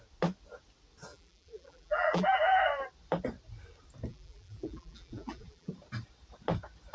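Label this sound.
rooster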